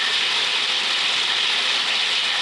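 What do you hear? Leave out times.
Heavy rain falling steadily, a dense even hiss of a downpour.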